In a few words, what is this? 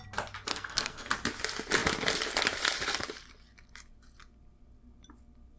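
crinkling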